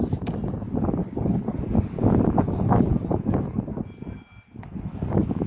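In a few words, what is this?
wind noise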